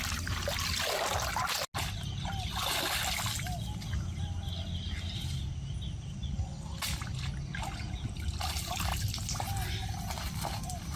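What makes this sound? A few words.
water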